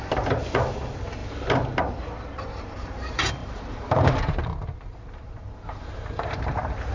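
Aluminium popcorn pot on a street popcorn cart being lifted and emptied: irregular metal knocks and clatter as the pot is handled and the popcorn is tipped onto the cart's metal tray, the loudest clatter about halfway through, over a steady low rumble.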